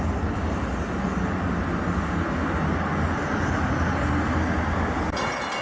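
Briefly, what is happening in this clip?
Freight train of tank cars rolling along the track with a steady low rumble.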